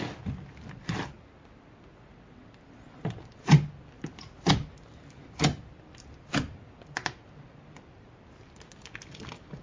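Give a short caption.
Old slime being kneaded, stretched and mixed by hand, giving irregular sticky crackles and pops.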